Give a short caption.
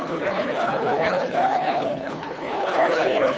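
Crowd chatter: many people talking at once in a packed indoor lobby, a steady babble of overlapping voices.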